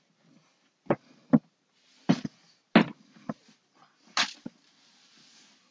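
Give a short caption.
A string of sharp knocks and thuds at irregular intervals, about fifteen in all, from things being handled and set down during floor cleaning.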